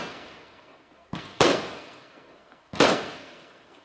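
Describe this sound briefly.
A consumer firework battery firing its shots one after another.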